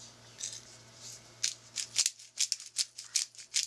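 McCormick black peppercorn grinder being twisted to grind pepper: soft rasping at first, then a quick run of sharp crackling clicks, about five a second, from a little under two seconds in.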